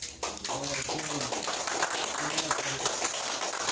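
A small group applauding, the clapping breaking out about half a second in, with people's voices heard over it.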